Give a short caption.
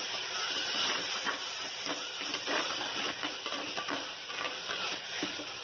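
Shallots and tomato frying in oil in an earthenware pot, sizzling steadily.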